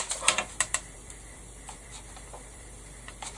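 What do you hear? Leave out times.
Hands handling an organza bow and ribbon on a top hat.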